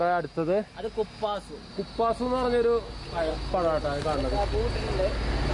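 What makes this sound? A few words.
speech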